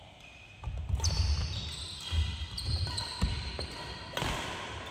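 Badminton rally: several sharp racket strikes on the shuttlecock, with players' footfalls and shoe squeaks on a wooden court floor.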